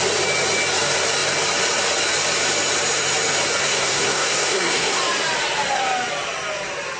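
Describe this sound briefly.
Power tool running steadily while cutting along a scored line in the wood.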